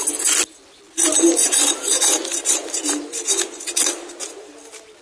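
Fish being scaled by scraping it against the edge of a boti, a curved blade fixed upright on a stand: a short burst of scraping, then a run of quick scraping strokes that fade out after a few seconds.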